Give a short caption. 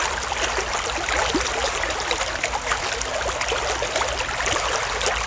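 Shallow stream water steadily running and trickling over and between concrete stepping stones, a continuous babbling rush with many small splashy crackles.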